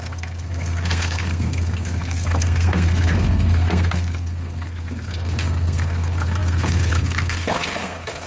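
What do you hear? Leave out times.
Bank coin-counting machine running.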